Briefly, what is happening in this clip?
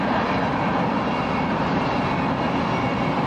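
Railroad tank cars of an oil train rolling past at close range, a steady noise of steel wheels running on the rails.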